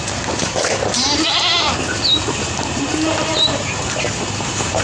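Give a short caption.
Goats bleating now and then, mixed with the clucking of hens, and a few brief high chirps.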